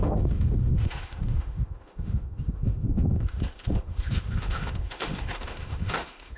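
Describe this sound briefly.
A hiker's footsteps on dry grass and forest floor.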